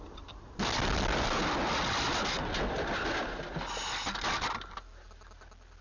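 Head-on collision between a car and an oncoming truck, heard through the car's dashcam microphone. About half a second in comes a sudden loud crash, with crunching and clattering impacts for about four seconds, then quieter scattered knocks and rattles.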